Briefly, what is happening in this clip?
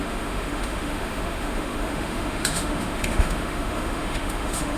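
A metal spoon clinking and scraping against a steel tumbler now and then while fried soya chaap pieces are turned in thick chili sauce, over a steady background hum.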